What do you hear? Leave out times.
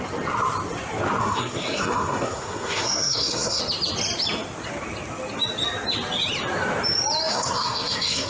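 Birds calling faintly.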